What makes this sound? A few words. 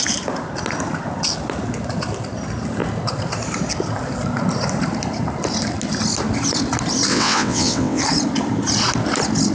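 model airplane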